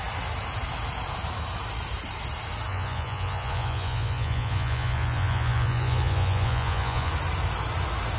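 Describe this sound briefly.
Spray gun hissing steadily as it lays heavy lines of water-based glue (gilding adhesive), with a low motor hum underneath.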